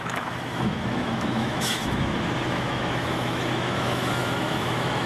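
Volvo articulated rock truck running with its dump body raised: a steady engine drone, with a short hiss a little over one and a half seconds in.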